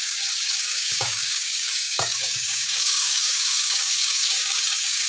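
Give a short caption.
Red snapper heads frying in hot oil in a pan: a steady sizzle with a few faint pops or knocks here and there. The fish is still frying, not yet crisp.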